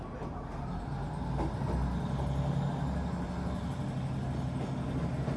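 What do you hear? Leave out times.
Class 156 Super Sprinter's underfloor Cummins diesel engine working under power as the train gathers speed, heard from inside the carriage with wheel and rail noise.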